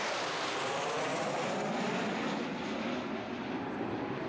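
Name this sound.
jet aircraft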